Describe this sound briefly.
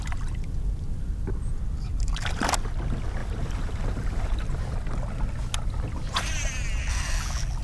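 Fishing kayak on calm marsh water: a steady low rumble of water and wind on the hull-mounted microphone.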